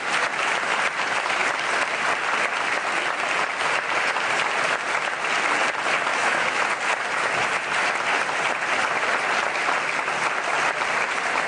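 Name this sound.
audience applause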